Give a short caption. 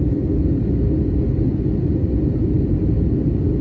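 Airliner cabin noise in flight: a loud, steady rumble of engines and rushing air, with a faint steady whine above it.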